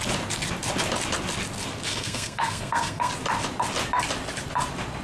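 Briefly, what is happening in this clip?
A wooden pestle pounding ingredients into a paste in a heavy stone mortar. There are a few soft clicks as the greens go in.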